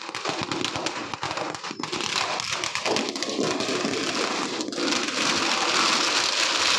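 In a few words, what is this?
firecrackers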